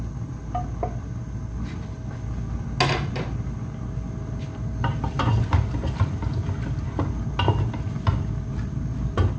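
Wooden spatula scraping sliced onions off a plate and knocking against a metal pressure-cooker pot, then stirring the onions in the pot: scattered clinks and knocks, the loudest about three seconds in.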